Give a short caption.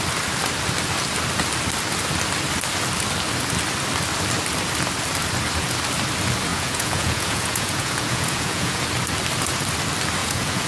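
Steady rain falling, mixed with the crackle of a fireplace fire.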